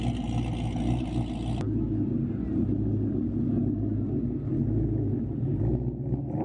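Low, steady V8 exhaust rumble of cars rolling slowly past at idle: first a drag-prepped Chevrolet Camaro, then, after an abrupt change about one and a half seconds in, a Ford Mustang GT.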